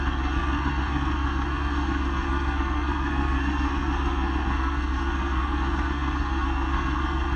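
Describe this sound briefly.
2005 Yamaha R6's inline-four engine idling steadily.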